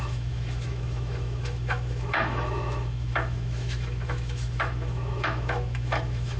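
Socket ratchet clicking in short, irregular runs as an oil drain bolt is tightened into the oil pan, with two sharper metal knocks about two and a half seconds in and near the end. A steady low hum runs underneath.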